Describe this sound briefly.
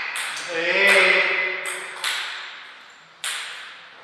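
Table tennis rallies: the ball clicks sharply off rackets and table in quick alternation, first in a short exchange.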